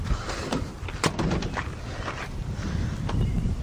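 Several knocks and clicks from handling, the sharpest about a second in, over a steady low rumble.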